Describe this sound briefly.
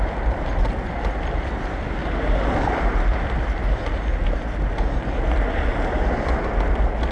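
Wind rumbling and buffeting on a moving GoPro's microphone, over a steady hiss of traffic from the road alongside.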